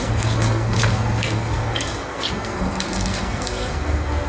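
Crisp fried fish being torn apart by hand, its crust and bones crackling and snapping in a quick run of small clicks over a low hum.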